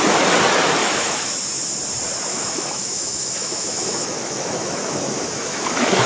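Small waves washing onto a sandy beach, the surf swelling about half a second in and again near the end, with a steady high hiss that stops a little past halfway.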